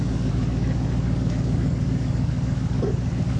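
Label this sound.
car engine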